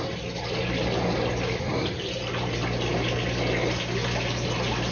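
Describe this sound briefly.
Steady running and trickling water of an aquaponics system, with a low steady hum underneath.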